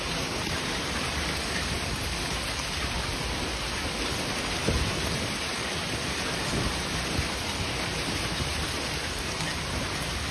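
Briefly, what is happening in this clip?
Heavy hailstorm: hail and rain pelting down in a dense, steady hiss, with a few sharper hits of single stones.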